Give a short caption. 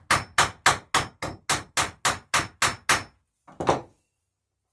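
A hammer driving a fastener through a wooden cross cleat into a boat's plank bottom.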